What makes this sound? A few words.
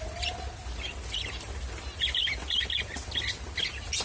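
budgerigar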